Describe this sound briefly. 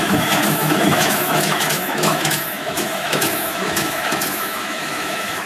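Two-drum Risograph stencil printer running a short two-colour print job.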